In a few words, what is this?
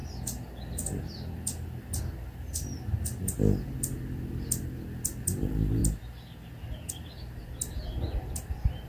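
hummingbird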